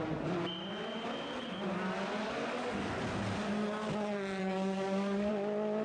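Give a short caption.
Racing car engines at full throttle on a hill-climb course. The revs climb and drop again and again through gear changes as the cars pass one after another.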